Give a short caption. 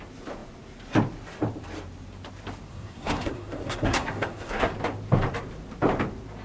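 Scattered, irregular knocks, clunks and rustles of a person moving about a small attic room and handling objects, including a framed canvas.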